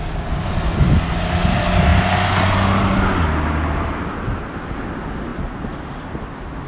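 A motor vehicle driving past: engine hum and tyre noise that swell, peak about one and a half to two and a half seconds in, and fade away.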